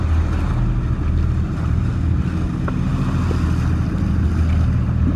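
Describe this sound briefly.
Engine of a wooden outrigger boat (bangka) running steadily under way, with water rushing past the hull and wind buffeting the microphone.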